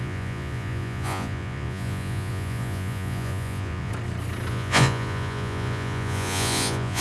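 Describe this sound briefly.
JCB telehandler's diesel engine idling steadily while its forks handle a freshly sawn cedar slab.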